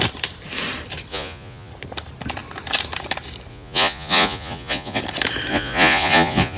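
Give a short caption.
Shiny plastic trading-card pack wrapper being torn open and crinkled by hand.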